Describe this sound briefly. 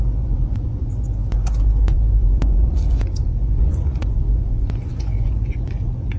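Steady low rumble of a car cabin, with scattered light clicks and rustles of hands handling food and paper packaging as a burger is assembled.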